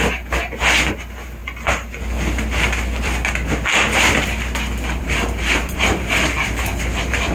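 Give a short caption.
A small poodle sniffing and pawing through fabric blankets, with irregular rustling, scratching and snuffling as it hunts for a hidden toy.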